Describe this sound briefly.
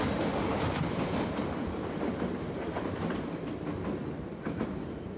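A train rolling on rails, its wheels clattering over rail joints in a run of irregular sharp clacks that thin out and fade as it moves away. It is preceded by a brief steady hiss.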